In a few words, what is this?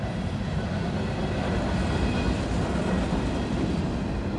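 freight train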